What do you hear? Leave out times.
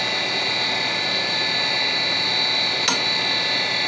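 Conner Peripherals CFS425A 3.5-inch IDE hard drive idling, its single platter spinning at 3600 rpm with a steady high-pitched whine and hiss.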